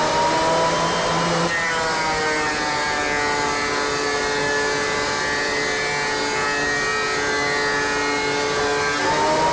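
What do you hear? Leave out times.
Delta portable thickness planer running, heard faintly. Its motor whine rises as it spins up.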